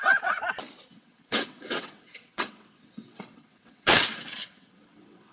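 Snow shovel knocking and scraping on a snowy wooden deck: a few short sharp scrapes, and a louder half-second scrape about four seconds in.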